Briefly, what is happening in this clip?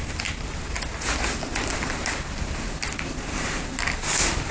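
Light footsteps on a wooden floor as someone walks through the rooms.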